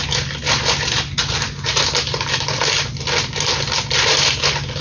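MRE packaging crinkling and rustling in irregular crackles as the food pouch is handled and worked into its heater bag and cardboard sleeve.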